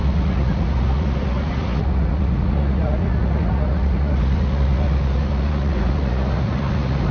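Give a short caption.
Tender boat's engine running steadily under way with a low, even drone.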